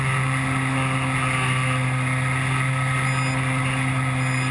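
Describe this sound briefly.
An RC model airplane's motor and propeller, heard up close from on board.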